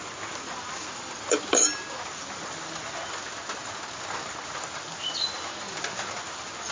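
Two sharp clicks a fifth of a second apart, about one and a half seconds in, over a steady hiss of light rain. A short bird chirp comes near the end.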